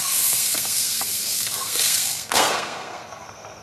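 Consumer 'helicopter' fireworks hissing as they spin, with small crackles. About two and a half seconds in comes one sudden loud burst, which fades into hiss.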